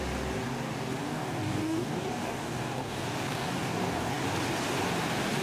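Stand-up jet ski engine running and revving, its pitch rising and falling, over the wash of breaking surf.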